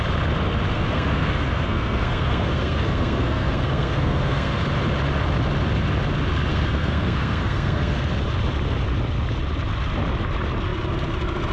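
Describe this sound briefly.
Suzuki FZ 50 moped's small two-stroke single-cylinder engine running while riding on a gravel and dirt road, mixed with steady wind and tyre noise.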